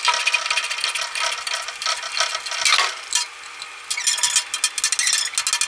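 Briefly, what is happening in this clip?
Small screws being backed out of a cast-metal pump housing with a hand screwdriver: faint metal-on-metal scraping and ticking.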